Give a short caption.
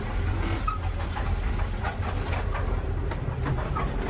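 Inside a moving passenger train carriage on the Indian Pacific: a steady low rumble of wheels on the rails, with frequent clicks and rattles of the car's fittings on top.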